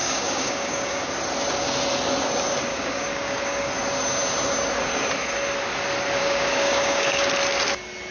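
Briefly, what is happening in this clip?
Dyson upright vacuum cleaner running steadily with a thin motor whine as it is pushed over a rug.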